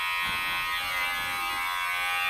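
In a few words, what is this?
hair clippers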